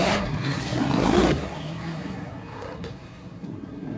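Scania truck tractor driving past with its engine accelerating. The engine is loudest about one and a half seconds in, then fades as it pulls away.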